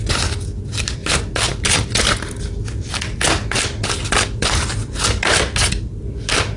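A deck of oracle cards being shuffled by hand, the cards snapping and slapping together in quick, irregular taps, with one sharper snap about five and a half seconds in.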